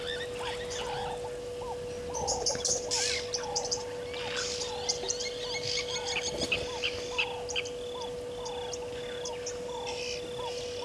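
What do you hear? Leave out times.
Wild birds calling in the bush.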